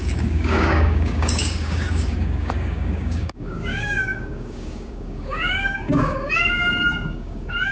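A cat meowing four times, drawn-out calls bending in pitch, starting about three and a half seconds in, with a short thump between the second and third meow.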